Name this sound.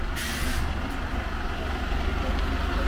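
bus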